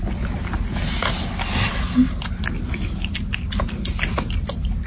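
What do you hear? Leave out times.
A cat chewing and eating soft food of carrot and tuna from a dish: a faint, quick run of small clicks and smacks.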